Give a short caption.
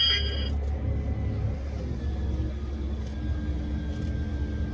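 Combine harvester running, heard from inside its cab: a steady low engine drone with light clicks.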